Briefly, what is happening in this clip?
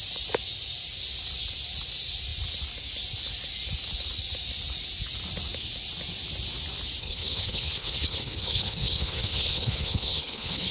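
Cicadas droning in a steady, high, continuous hiss.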